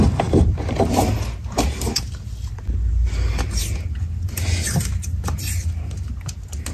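Hands peeling electrical tape off a door wiring harness and its rubber boot: scattered small crinkles, rustles and plastic clicks over a low steady hum.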